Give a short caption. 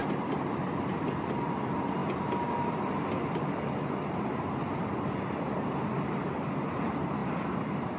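Steady city traffic noise.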